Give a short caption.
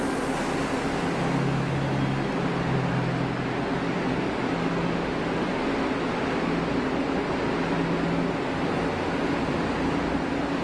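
Seoul Line 3 subway train with GEC chopper traction control pulling away from the platform. Its motor tones come and go at shifting pitches over a steady rumble of wheels on rail.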